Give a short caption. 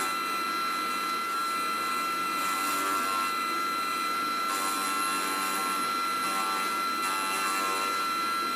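Small benchtop milling machine running with a steady motor whine while an end mill cuts the aluminium and brazing filler on a model engine crankcase.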